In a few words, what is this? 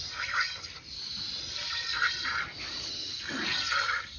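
milking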